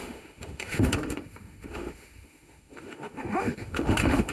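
Hands handling a Welkinland tool backpack: a sharp knock about a second in, then irregular rustling and clinking of the bag's fabric and fittings, busiest near the end.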